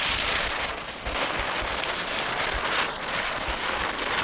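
Small P1 youth-category ground spinner firework burning on the ground, giving a steady fizzing hiss as it sprays sparks, with a brief dip in level about a second in.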